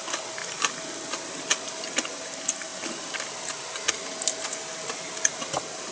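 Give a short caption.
Someone chewing food close to the microphone: a run of irregular small wet mouth clicks.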